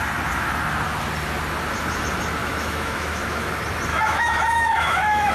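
A rooster crows once, a single pitched call of under two seconds that starts about four seconds in and falls away at the end. A steady low hum runs underneath.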